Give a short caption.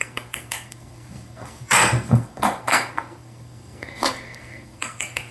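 Kittens pouncing and scrabbling after tossed toys on a hard floor: irregular quick taps, clicks and clatters of paws and small toys landing and skittering.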